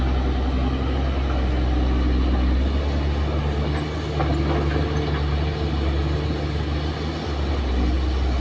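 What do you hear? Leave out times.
Kobelco SK200 hydraulic excavator's diesel engine running steadily under load as it digs and swings.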